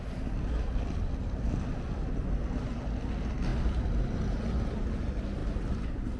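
Wind buffeting the microphone in a steady low rumble, over the faint hum of an open street.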